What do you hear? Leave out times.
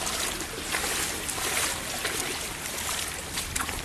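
Heavy rain pouring and water running across a flooded road, a steady dense hiss.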